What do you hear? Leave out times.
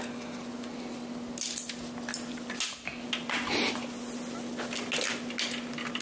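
Scattered metallic clinks and knocks as a compression tester's hose and fitting are handled at a spark plug hole in a Chrysler Crown flathead six cylinder head, over a steady low hum.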